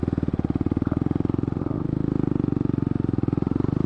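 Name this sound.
motorcycle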